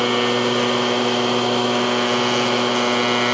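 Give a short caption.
Shop Fox shaper running steadily with a constant whine as its cutter mills a curved, full-round wood molding, the pitch shifting slightly a few times as the cut loads it.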